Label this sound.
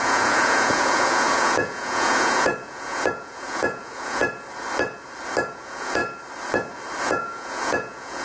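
hammer on anvil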